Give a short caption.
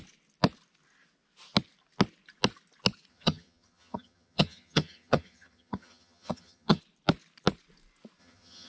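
Chopping into a dry dead branch with a blade.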